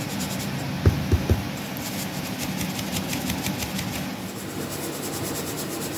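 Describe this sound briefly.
Flour being sifted by shaking a round metal sieve over a plastic bowl: a soft scratchy rasping.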